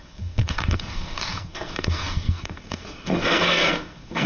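Handling noise: a string of clicks and knocks, then a rubbing scrape lasting about a second, as the recording device and toys are moved about on a table.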